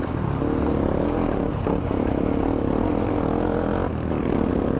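Motorcycle engine running steadily under way, its drone holding a nearly even pitch.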